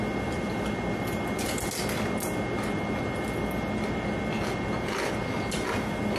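A man biting into and chewing a cheese-topped barbecue stuffed shell: a few short, soft mouth and handling noises, the clearest about four and a half seconds in, over steady room hiss with a faint high steady tone.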